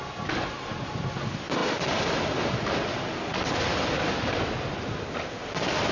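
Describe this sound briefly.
Fireworks display.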